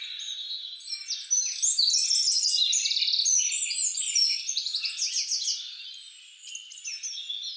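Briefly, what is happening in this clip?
A chorus of birds singing together.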